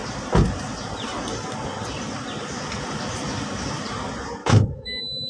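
Car doors slamming shut on a parked taxi, two heavy thuds about half a second and nearly four and a half seconds in, over outside traffic noise. After the second slam the outside noise drops away to the quieter closed cabin, where a few short high beeps sound.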